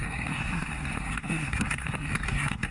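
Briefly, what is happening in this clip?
Axial SCX10 electric RC crawler driving over gravel and small rocks, heard from a camera mounted on its body: a whine from the electric motor and geared drivetrain that rises and falls with the throttle, over a heavy low rumble and rattling knocks as the chassis jolts over the ground.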